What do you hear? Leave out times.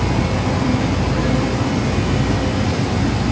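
Steady low hum of refrigerated display coolers and air conditioning.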